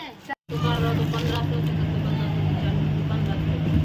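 A steady low engine drone starts abruptly about half a second in and runs unchanged, with a faint voice over it for a moment.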